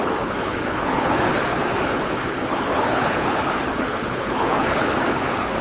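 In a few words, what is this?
rowing machine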